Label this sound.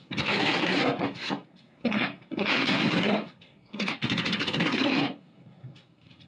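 hammer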